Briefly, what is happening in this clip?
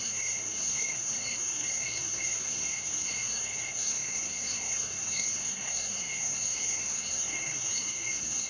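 Night chorus of frogs and insects.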